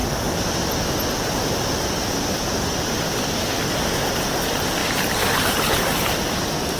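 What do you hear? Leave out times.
Wind noise on the microphone over mountain bike tyres rolling down a rough gravel road.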